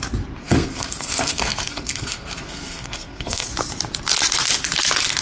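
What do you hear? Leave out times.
Topps Chrome trading-card pack wrapper crinkling and tearing as it is ripped open by hand. After a few light handling clicks.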